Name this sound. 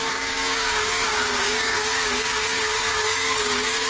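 electric shaver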